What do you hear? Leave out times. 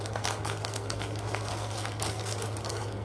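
Food packaging crinkling and rustling as a paper-and-plastic wrapper bag is handled.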